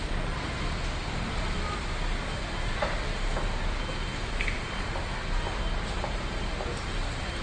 in the MRT entrance, Rainy streets, Sony PCM D50 + Soundman OKM II
Taipei City, Taiwan, 30 September 2013, ~18:00